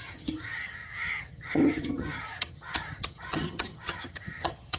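Crows cawing several times. About two and a half seconds in, a steady run of sharp knocks starts, about three a second, as of chopping on a board.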